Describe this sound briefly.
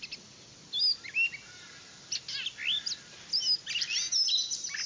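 Gray catbird singing a long, jumbled run of short, varied phrases, each one different, broken by brief pauses.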